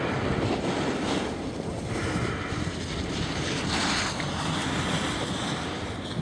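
Steady rushing noise of wind buffeting the microphone while skiing downhill, mixed with the hiss of skis sliding over snow, swelling a little now and then.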